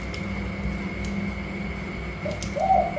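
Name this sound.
dove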